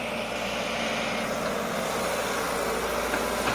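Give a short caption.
Kato HD400SEV hydraulic excavator's diesel engine running steadily, with a few sharp clicks scattered through it.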